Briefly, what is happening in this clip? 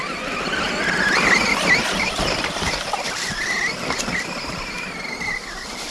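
Electric 1/10 scale RC truck with a 2600 kV brushless motor on a 2S battery, driving over a dirt and rock trail. Its motor and drivetrain whine rises and falls with the throttle over the crunch of the tyres on the ground.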